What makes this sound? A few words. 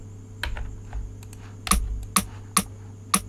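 computer keyboard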